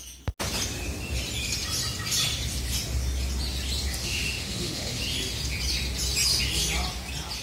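Small birds chirping in short scattered calls over a steady low background rumble. The sound dips and cuts out for an instant just under half a second in.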